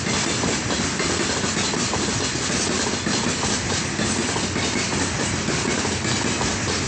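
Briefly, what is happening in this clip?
Heavy freight train of open-top gondola wagons rolling past close by, wheels clattering steadily over the rail joints.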